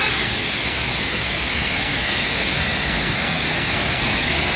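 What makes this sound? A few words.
running water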